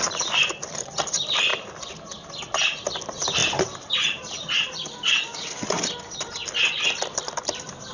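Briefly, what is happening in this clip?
White ringneck dove squabs preening and fluttering their wings, with feather rustling and wing flaps. Many sharp little clicks and short high chirps come through at irregular intervals.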